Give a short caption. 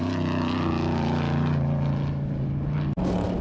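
Off-road race trucks and buggies passing one after another, their engines revving hard with pitch that climbs and drops.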